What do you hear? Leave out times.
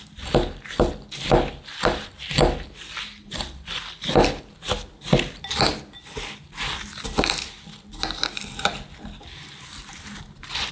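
Metal spoon stirring and pressing baked cocoa crumbs into melted milk chocolate in a glass bowl.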